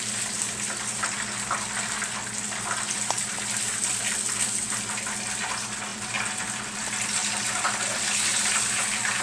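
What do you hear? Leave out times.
Flour-dredged snapping turtle pieces frying in hot grease in a skillet: a steady sizzle with scattered small crackles.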